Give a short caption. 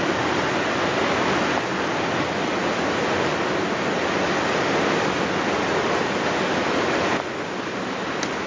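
Steady rushing noise of the fast-flowing Thompson River, mixed with the rolling of loaded coal hopper cars passing along the far bank.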